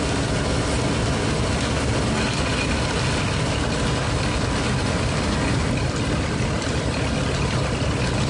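Wood lathe running steadily with a low motor hum as a large wooden rolling pin turns on it, with a light rubbing hiss from hands smoothing the spinning wood.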